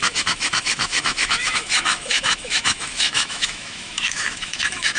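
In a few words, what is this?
ferro rod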